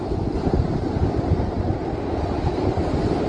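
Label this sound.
ocean waves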